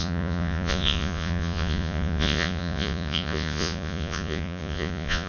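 Close-up eating sounds: chewing and small mouth clicks, with fingers picking and scraping food on a stainless steel plate. A steady low hum runs underneath.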